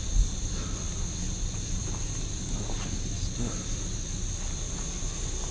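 Night insects trilling steadily in a high, even chorus over a low rumble, with a single low thump about half a second in.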